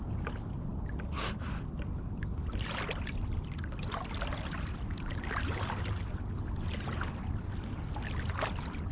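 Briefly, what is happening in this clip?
Water splashing and sloshing in short irregular bursts over a steady low rumble.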